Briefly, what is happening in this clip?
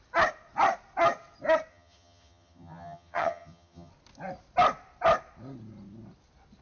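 Dogs barking in quick runs of short, sharp barks with brief pauses between the runs, the play barking of a group of dogs roughhousing.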